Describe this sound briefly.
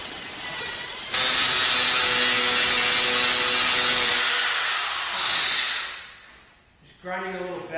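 Handheld electric drill boring a hole through a small square steel plate.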